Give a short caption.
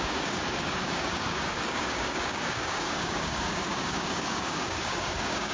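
Steady, even rush of flowing stream water with no distinct events.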